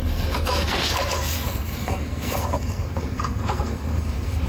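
Scattered clicks and light rattles of a clamp being tightened to hold a straight-edge strip on a granite stair tread, the loudest about a second in. A low steady hum runs underneath.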